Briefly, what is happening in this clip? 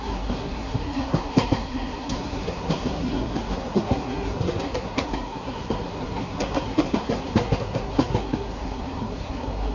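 Passenger train running along the track, heard from a coach doorway: a steady rumble with the wheels clicking irregularly over the rail joints.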